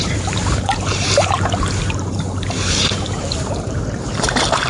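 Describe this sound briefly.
Creek water lapping and gurgling close by, with a few light knocks.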